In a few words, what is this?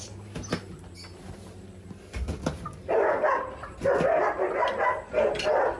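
animal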